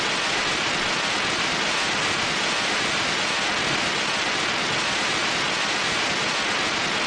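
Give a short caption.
Steady, even hiss of noise, like static or rushing rain, holding a constant level.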